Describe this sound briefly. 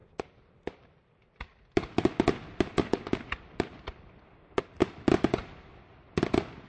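Daytime fireworks.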